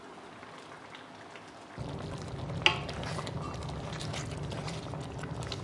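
Thick beef stew sauce bubbling at a simmer in an uncovered stainless steel pan, a faint crackle of small pops as it thickens. A low steady hum joins about one and a half seconds in, and a single sharper click comes about two and a half seconds in.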